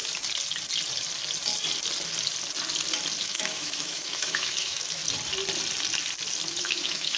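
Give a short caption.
Marinated anchovies (nethili) sizzling steadily in hot groundnut oil in a kadai, with crackles. A ladle stirs and turns the fish over now and then, now that one side is fried through.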